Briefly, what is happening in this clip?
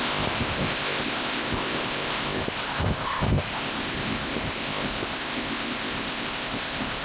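A waterfall rushing steadily at close range inside a narrow rock gorge, heard as a loud, even hiss of falling water.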